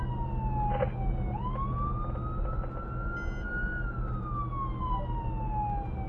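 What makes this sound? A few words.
siren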